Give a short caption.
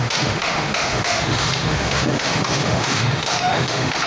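Two metal spatula-choppers repeatedly striking and scraping a steel griddle, chopping grilled chicken: a rapid, irregular clatter of metal on metal.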